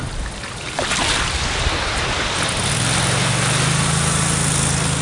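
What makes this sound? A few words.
engine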